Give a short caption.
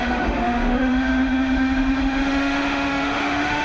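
Suzuki GSX-R750 SRAD's inline-four engine racing at high revs, heard from beside its exhaust silencer. The pitch climbs and falls through the gears.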